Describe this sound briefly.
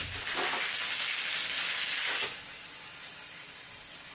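Water gushing out of a frozen hot-water pipe as a steam hose thaws the ice plug.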